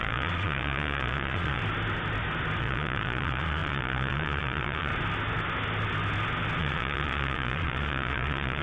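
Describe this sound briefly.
High-pressure steam leak at a boiler waterwall gasket, at about 911 psi, hissing loudly and steadily over a steady low hum of boiler-room machinery.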